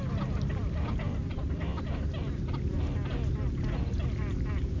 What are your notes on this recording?
Au bord du lac d'Annecy, les grèbes dans la roselière des Avollions, bruits de bateaux.